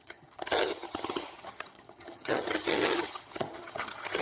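Butter knife cutting and ripping the packing tape on a cardboard shipping box, in three loud bursts of scraping and tearing with small clicks between.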